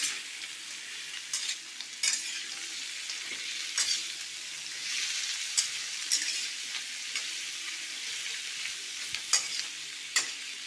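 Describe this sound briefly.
Tofu and fish stir-frying in a wok with a steady sizzle, while a slotted metal spatula scrapes and knocks against the pan in sharp, irregular clacks as the food is turned.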